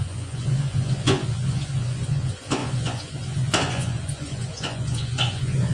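Medu vadas sizzling gently in hot oil in a kadai, with a few light clicks as a wire mesh skimmer touches the pan. A steady low hum runs underneath.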